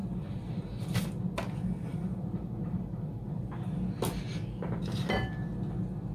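Kitchen handling noises: a few light knocks and clicks as a bag of flour and a mesh sieve are handled over a mixing bowl. The loudest comes near the end and rings briefly. A steady low hum runs underneath.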